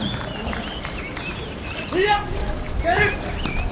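Background ambience with small chirping calls, and two short voice-like calls about two and three seconds in.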